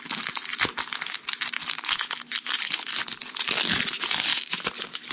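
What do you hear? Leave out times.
Foil Pokémon booster pack wrapper crinkling and tearing as it is ripped open by hand, a dense run of crackles throughout.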